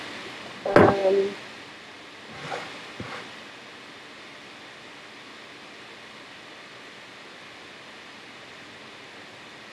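A sharp click with a short pitched tail about a second in, then two faint sniffs at a glass of beer near three seconds, then near silence: room tone.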